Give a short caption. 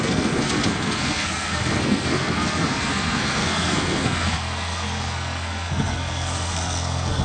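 Case farm tractor engine running steadily with a low hum as it pulls a rotary mower through tall grass and brush.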